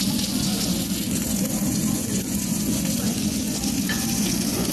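Thick slabs of pork belly sizzling on a hot round barbecue grill plate: a steady frying hiss. A low steady hum runs underneath.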